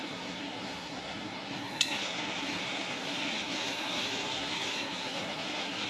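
Handheld heat tool running steadily as it shrinks heat-shrink tubing over a parking brake cable's sheath, a continuous hum with hiss. A sharp click comes about one and a half seconds in, after which a higher hiss joins and holds.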